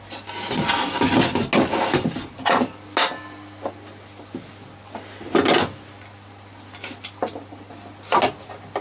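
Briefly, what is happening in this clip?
Steel bar clamps and plywood corner squares being set and tightened against laminated chipboard panels on a metal saw table: irregular knocks, clicks and rubbing of metal and wood, in clusters with pauses between them.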